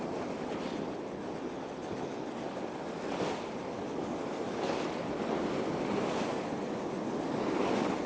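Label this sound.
sea waves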